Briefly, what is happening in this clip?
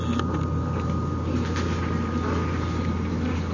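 Room tone.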